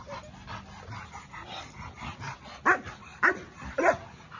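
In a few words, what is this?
dog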